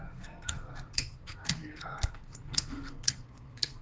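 Plastic hwatu (hanafuda) cards being dealt one by one onto a table, each landing with a sharp click, two or three a second at uneven spacing.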